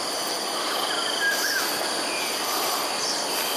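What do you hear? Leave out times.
Steady high-pitched insect drone, several continuous shrill tones held without a break, with a few scattered short chirps over a faint even background noise.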